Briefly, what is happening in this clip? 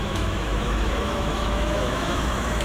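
Road traffic: a motor vehicle running, a steady low noise with a faint even engine hum.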